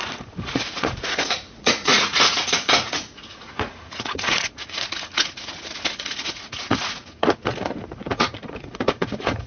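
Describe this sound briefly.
Plastic packaging bag and protective sheet being pulled off a robot vacuum's docking station: irregular crinkling and rustling.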